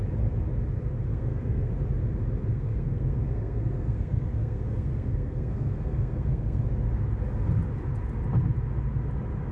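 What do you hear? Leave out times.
Steady low rumble of road and tyre noise heard inside a car's cabin while cruising at freeway speed.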